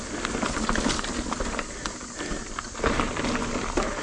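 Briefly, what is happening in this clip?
Ibis Ripley AF mountain bike rolling over a rooty dirt trail: a steady rush of tyre and trail noise full of quick clicks and rattles from the bike.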